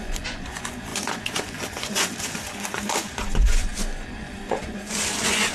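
Sealed trading-card boxes being handled: plastic wrapping crinkling, with scattered sharp clicks and a dull thump about three and a half seconds in as a box is set down.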